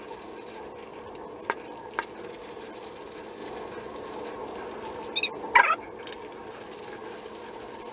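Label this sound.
dog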